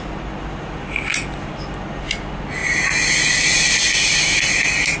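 Air hissing and whistling quietly through the wide-open bottom airflow of a Guillotine RDA on a Wismec Luxotic MF squonk mod during a draw of about two seconds, with faint crackles from the firing coil. A few light clicks of handling the mod come before it.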